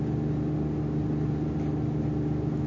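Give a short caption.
A steady, even hum from a running electric motor or appliance, holding one low pitch throughout.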